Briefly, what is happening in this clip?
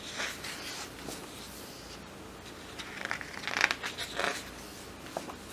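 Glossy pages of a large photo book being turned by hand.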